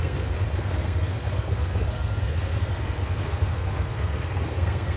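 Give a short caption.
Freight cars of a Union Pacific manifest train rolling past: tank cars, a covered hopper and flatcars loaded with steel coils, a loud, steady rumble of steel wheels on the rails.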